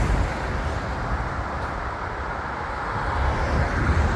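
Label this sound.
truck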